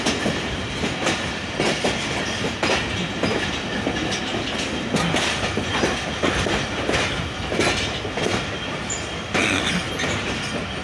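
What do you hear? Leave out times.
Passenger train wheels running on the rails, heard from the open door of a moving coach.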